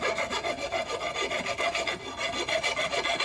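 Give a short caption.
Hacksaw blade cutting through a magnesium water-heater anode rod: rapid back-and-forth sawing strokes in several long runs with brief pauses between them.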